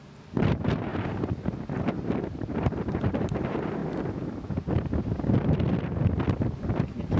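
Wind buffeting the camera microphone in loud, irregular gusts with a heavy low rumble, starting suddenly about half a second in.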